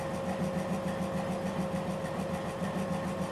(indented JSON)
{
  "title": "Gare de Tunis, Rue Ali Darghouth, Tunis, Tunisie - Tunis Gare Barcelone",
  "date": "2017-06-17 15:00:00",
  "description": "Tunis\nGare Barcelone\nAmbiance",
  "latitude": "36.80",
  "longitude": "10.18",
  "altitude": "8",
  "timezone": "Africa/Tunis"
}